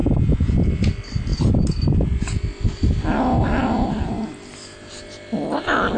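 Kitten growling in low, noisy spells while it holds and guards a feather wand toy, with scuffling and thumps in the first couple of seconds.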